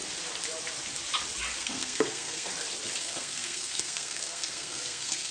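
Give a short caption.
Water spraying and pouring from leaking pipes onto a flooded floor, a steady splashing hiss.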